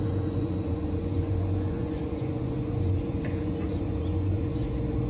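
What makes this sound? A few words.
chirping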